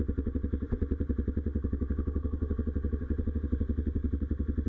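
Motor scooter engine running at low speed, an even rapid pulsing of about ten beats a second, with a single light click about a second in.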